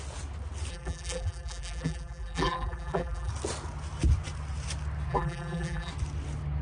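Concrete cinder block being set down and shifted into place against another block: two sharp knocks about two and a half seconds in and again a second and a half later, the second a heavy thump, among footsteps on dirt.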